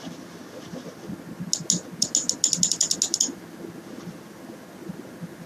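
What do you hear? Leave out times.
Corsair Harpoon RGB mouse buttons clicking: a few faint single clicks.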